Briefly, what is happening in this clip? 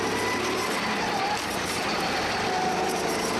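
Go-kart engine heard on board, loud and continuous.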